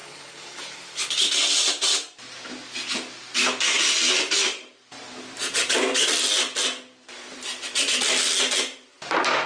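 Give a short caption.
Cordless drill driving screws into a pine table frame.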